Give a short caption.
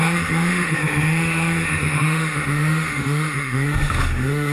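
Mountain snowmobile engine heard from on board, its pitch rising and falling as the throttle is worked through deep powder, over a steady hiss.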